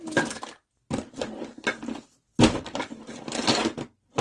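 Rummaging through a bucket of fidget toys: plastic and rubbery toys rustling and knocking together in several short bursts, broken by brief moments of silence.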